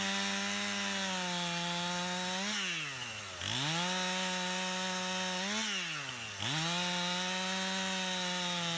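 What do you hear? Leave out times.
Stihl two-stroke chainsaw cutting limb firewood.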